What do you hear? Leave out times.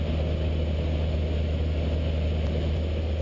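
Cessna 152's four-cylinder Lycoming O-235 engine and propeller droning steadily in flight, heard inside the small cabin.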